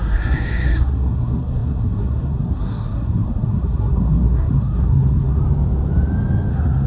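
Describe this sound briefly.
Eachine TS130 micro racing quad's 1507 motors and 3-inch props whining, the pitch sweeping up and down in arcs as the throttle is opened and closed, over a low steady hum.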